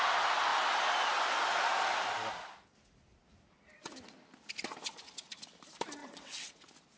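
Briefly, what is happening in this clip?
Tennis rally on a hard court: a string of sharp racket strikes on the ball and ball bounces.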